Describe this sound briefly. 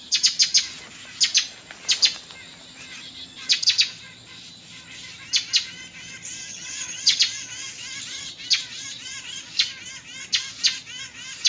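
A mixed flock of songbirds (chickadees, wrens, titmice, woodpeckers and blue jays) scolding together in a tree.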